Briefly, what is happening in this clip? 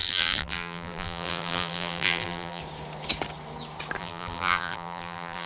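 Grapevine shoots and leaves being handled overhead: rustling with a string of sharp snaps and clicks.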